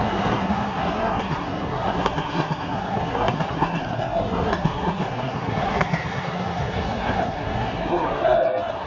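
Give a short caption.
Electric-hauled passenger train passing close by. The rumble builds as it approaches.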